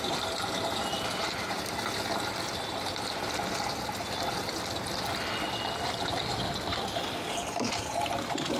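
Water being stirred by hand in a bucket to dissolve a powder: a soft, steady swishing. There are a couple of short knocks near the end.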